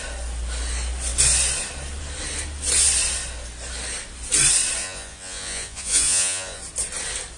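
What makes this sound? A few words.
breathing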